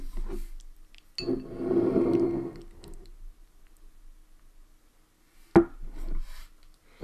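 Glass noodle bowl handled on a table: a scrape about one and a half seconds in as it is moved, then two sharp knocks near the end.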